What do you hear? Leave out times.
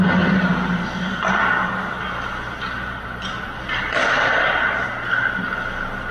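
Distant ice hockey play in an echoing indoor rink: sharp cracks of sticks striking pucks and pucks hitting the boards, about a dozen spread irregularly through the stretch, each ringing out in the hall. A steady hum runs underneath.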